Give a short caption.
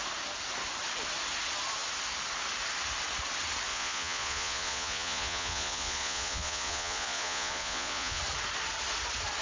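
Skis sliding and scraping over packed, chopped-up snow as a steady hiss.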